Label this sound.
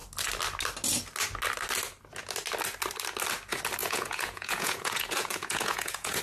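packaging bag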